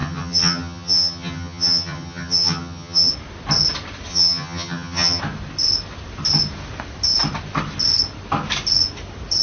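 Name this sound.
cricket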